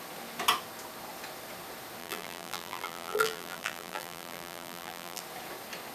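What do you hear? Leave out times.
Scattered soft clicks and taps of a utensil against a stand mixer's metal bowl as condensed cream of mushroom soup is scooped into it, at an irregular pace.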